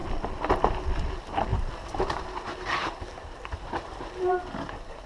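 Downhill mountain bike rattling and clattering over a rocky trail: irregular knocks from the frame, chain and wheels on rock, over a low rumble of wind and tyre noise. A brief high squeal about four and a half seconds in.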